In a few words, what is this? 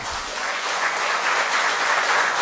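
applause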